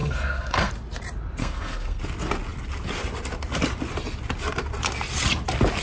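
Hard plastic graded-comic slabs being lifted out of a cardboard shipping box and set down on a stack, with rustling of plastic bags, cardboard and bubble wrap. One sharp plastic clack comes about a second in, with a few lighter knocks later.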